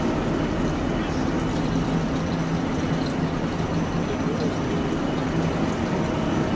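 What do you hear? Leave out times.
Steady hum of a standing Kagoshima City streetcar, its onboard equipment running while it waits at the platform, with a constant low tone and a faint high whine.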